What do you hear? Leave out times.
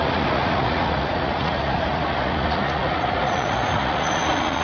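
Street traffic with a tram moving off along its tracks.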